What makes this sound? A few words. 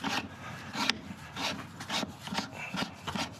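hand rubbing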